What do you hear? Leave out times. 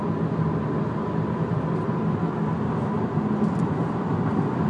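Steady road and engine noise inside a car cruising at freeway speed: a constant low rumble of tyres and engine with a faint steady whine above it.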